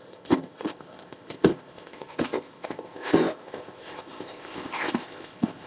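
A cardboard box being opened by hand and plastic-wrapped pressure cooker parts pulled out of it: irregular rustling, scraping and light knocks.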